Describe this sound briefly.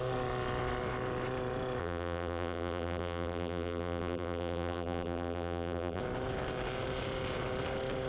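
Long-tail boat's straight-piped four-cylinder Toyota engine running steadily at speed, its pitch holding constant.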